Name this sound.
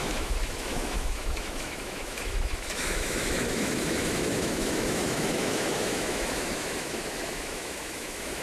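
ocean surf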